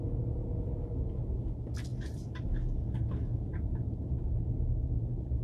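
Car cabin noise while driving slowly: a steady low rumble of engine and tyres. About two seconds in, a brief run of small irregular ticks and squeaks lasts under two seconds.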